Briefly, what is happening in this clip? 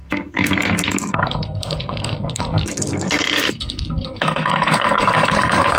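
Marbles rolling and rattling through carved wooden marble-run tracks, with a dense run of clicks and clacks as they knock against the wood and each other.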